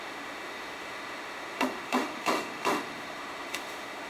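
Four quick hammer blows on a round bar held in a lathe chuck, knocking the part over so that it runs true.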